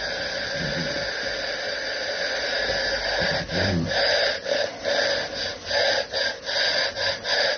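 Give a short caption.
Jensen 20G model steam engine running on steam, its exhaust chuffing in a rapid, even beat over a steady steam hiss.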